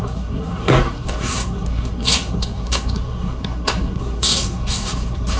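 Close-up eating sounds: a shrimp bitten and chewed, heard as scattered small clicks and smacks, with one sharper click about half a second in.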